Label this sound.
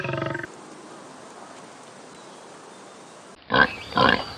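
pig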